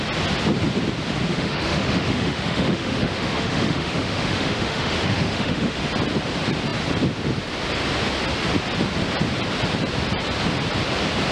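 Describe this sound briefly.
Continuous rushing roar of floodwater pouring from an open dam spillway into a river in spate, the dam releasing water during a flood.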